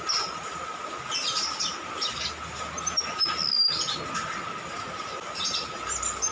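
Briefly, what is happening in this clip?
Golden-bellied gerygone (rametuk laut) singing.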